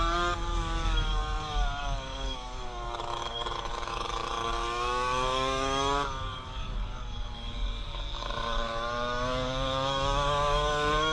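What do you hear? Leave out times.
Small two-stroke engine of a Polini minimoto (pocket bike) at racing speed, its revs climbing along the straights and dropping back into the corners several times over.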